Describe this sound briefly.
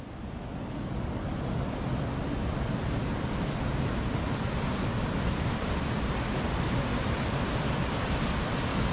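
Waterfall rushing, a steady loud wash of falling water.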